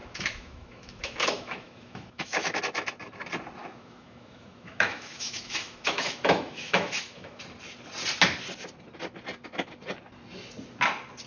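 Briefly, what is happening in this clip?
Hand tools and fasteners being worked at a car's front bumper and radiator support: a string of sharp clicks, knocks and rattles.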